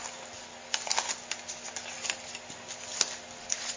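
Stiff pages of a junk journal made from cardboard and food packaging being flipped by hand: a run of sharp, irregular crackles and clicks.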